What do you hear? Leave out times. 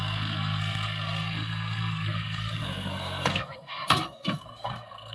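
Kubota 45 DI tractor's direct-injection diesel engine running steadily under load, pulling an overloaded trailer of potato sacks through soft ploughed soil.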